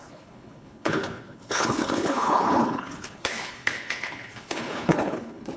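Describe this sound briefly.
A stuck car wheel being worked loose and pulled off its front hub: a series of sharp knocks and metal clanks.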